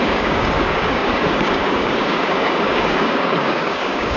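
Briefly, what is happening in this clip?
Steady rush of a shallow creek running over rocks close by.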